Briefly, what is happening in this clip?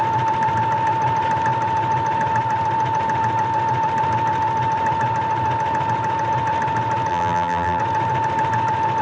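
Brother XR9550 computerized sewing machine stitching a decorative stitch at a steady speed, a constant motor whine with a low mechanical hum.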